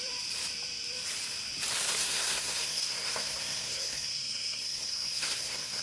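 Steady high-pitched insect chorus, with one brief, louder burst of noise about one and a half seconds in.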